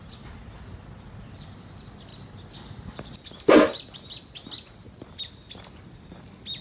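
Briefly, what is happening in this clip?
Songbirds chirping in short, high, repeated notes.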